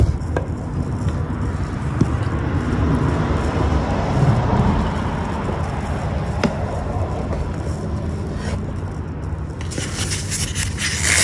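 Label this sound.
floral foam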